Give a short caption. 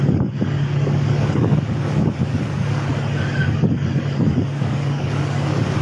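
A fishing boat's engine running with a steady low hum, under the rush of wind on the microphone and waves splashing against the hull as the boat pushes through rough sea.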